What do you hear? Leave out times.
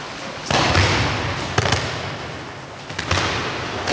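Bodies hitting the mats in aikido breakfalls as partners are thrown.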